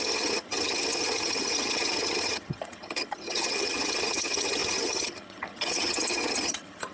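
Hacksaw cutting through a small bronze block held in a bench vise: a rasping run of quick strokes in bouts of one to two seconds with short pauses between.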